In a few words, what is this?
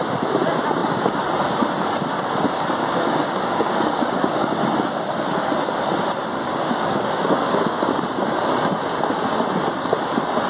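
rain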